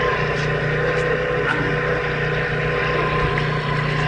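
A steady motor drone with a constant hum, not changing in pitch or loudness.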